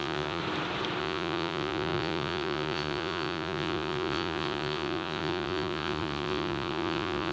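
John Deere 4066R tractor's diesel engine running steadily under load while driving a rear-mounted rotary tiller through the soil: a steady hum over a dense, even churning noise.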